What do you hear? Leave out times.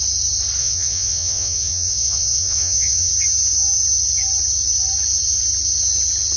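Steady, unbroken high-pitched chorus of insects in a sunny orchard.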